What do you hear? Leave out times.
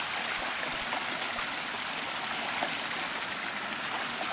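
Fountain jets pouring steadily into a shallow pool, a continuous splashing rush, with light splashes from a Samoyed wading through the water.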